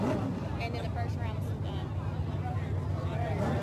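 Drag race cars idling at the starting line, a steady low rumble that neither rises nor falls, with people talking over it.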